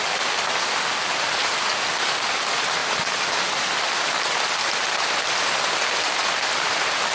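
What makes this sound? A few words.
rain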